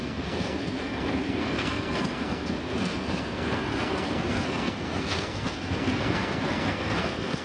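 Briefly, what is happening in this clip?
Freight train of covered hopper wagons rolling past at speed: a steady loud rumble of steel wheels on rail, with clickety-clack and scattered sharp clicks as the wheels cross rail joints.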